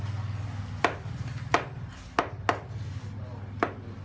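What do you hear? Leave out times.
Meat cleaver chopping water snake into pieces on a round wooden chopping block.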